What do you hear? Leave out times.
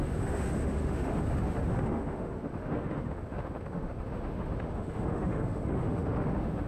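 Wind buffeting the microphone over the engine and tyre noise of a safari 4x4 driving on a dirt track, rising and falling as it goes.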